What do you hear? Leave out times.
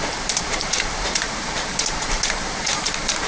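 Computer keyboard being typed on slowly, a dozen or so separate keystroke clicks at uneven spacing.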